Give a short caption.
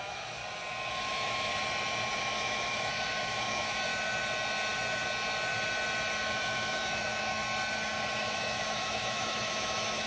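Heat gun switched on.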